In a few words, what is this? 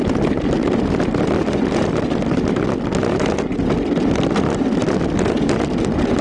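wind noise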